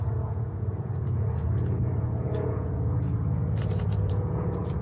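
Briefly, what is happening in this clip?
Small, sharp, irregular clicks of plastic and metal as BBs are pressed one at a time into a Glock-style BB pistol magazine, its follower lever pushed down for each. A steady low motor hum runs underneath.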